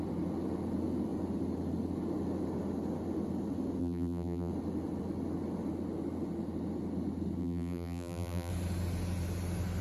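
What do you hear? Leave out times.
Piston engine and propeller of a light single-engine airplane running at high power, heard from inside the cabin as a steady drone.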